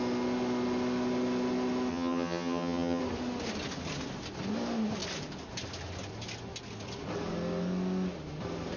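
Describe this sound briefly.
Volvo 240 rally car's engine at full throttle, heard from inside the cabin on a gravel stage. The revs are held high and steady, with brief dips at gear changes.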